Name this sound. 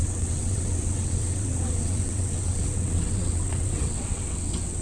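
crow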